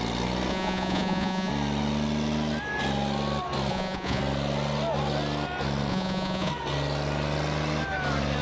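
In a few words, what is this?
tractor engine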